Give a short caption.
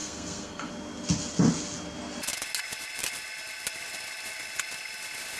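Plastic cling film crinkling and rustling as a raw pork knuckle is handled and wrapped on a wooden cutting board.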